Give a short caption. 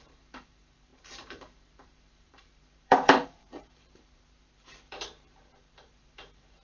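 Metal parts of a motorcycle front wheel assembly being worked into the forks: irregular short scrapes and rubs as the spindle and spacers are fitted.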